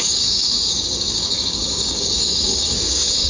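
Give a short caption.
High-pitched insect chorus buzzing, swelling and fading in waves, with a few scattered footsteps.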